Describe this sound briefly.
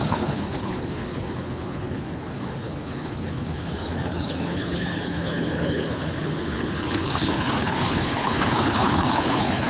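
Road traffic on a city street: cars driving past in a steady rush of noise that swells and eases as vehicles go by.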